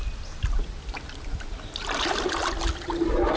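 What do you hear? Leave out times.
Water splashing and trickling as hands work in the pond beside a wooden canoe, with a few knocks against the hull.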